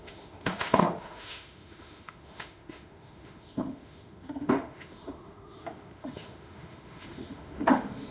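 Irregular knocks and clatters of steel pins and wooden parts being handled on a wooden lever-driven block press, as the pins are pulled to release the compressed block. The loudest cluster of knocks comes about half a second in.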